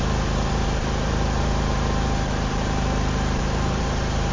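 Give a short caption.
Steel Green sprayer-spreader's Briggs & Stratton Vanguard 21 hp V-twin engine running at a steady, even speed.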